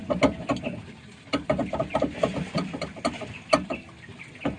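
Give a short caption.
Metal clicking and rattling in short runs as 8 mm jack bolts are worked in to push a Honda Fit's rear brake drum off its hub.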